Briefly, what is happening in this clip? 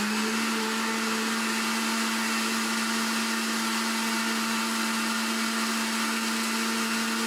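Countertop blender mixing a cake batter of eggs, sugar, oil and margarine.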